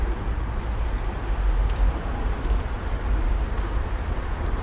Wasser, drei Brücke drüber, Knarzen, Güterzug, Urban